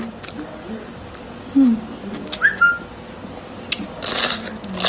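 Close-up eating sounds: chewing a mouthful of rice and raw vegetables, then crunching bites into a raw bitter gourd near the end. A short, high whistle-like chirp sounds about halfway through.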